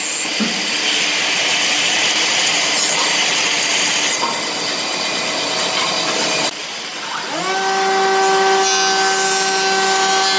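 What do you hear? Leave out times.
Corded electric drill boring holes into a dry log, its motor whining under load as the bit cuts the wood.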